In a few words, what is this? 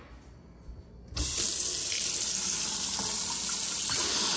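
kitchen faucet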